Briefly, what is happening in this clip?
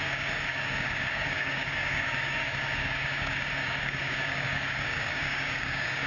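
Helicopter in flight: its turbine engine and rotors give a loud, steady drone with a constant hum, unchanging throughout.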